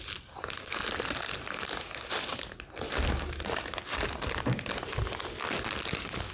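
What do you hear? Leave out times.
Clear plastic bouquet-wrapping film crinkling and crackling as it is squeezed and gathered around the stems, in irregular spurts with brief pauses.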